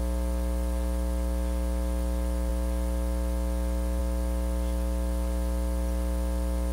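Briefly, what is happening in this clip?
Steady electrical mains hum with a ladder of higher buzzing overtones over a faint hiss, unchanging throughout; no speech.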